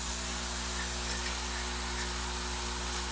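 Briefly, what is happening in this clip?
Vibratory bowl feeder running: a steady electrical hum from its drive, with a constant rattle of small tubes shaking along the bowl and linear feed track.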